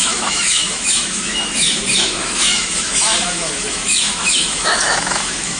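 Birds calling in an aviary: rapid high chirps, each sliding downward in pitch, several a second, and a harsh squawk about four and a half seconds in. A low murmur of voices runs underneath.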